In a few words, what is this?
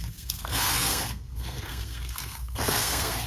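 gym chalk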